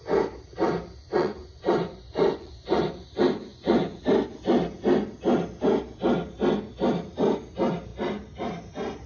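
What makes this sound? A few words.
model train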